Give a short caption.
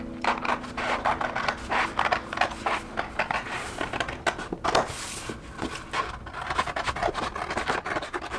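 Scissors cutting through a large sheet of pattern paper.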